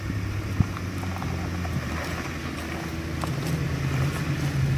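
Jeep Wrangler engine running at low crawling revs as it climbs over rocks, a low steady hum that rises a little in pitch and level past the middle. A few light clicks sound over it.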